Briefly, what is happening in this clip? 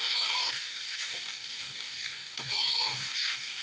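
Metal spatula stirring and scraping fried rice around a hot wok, over a steady light sizzle of frying.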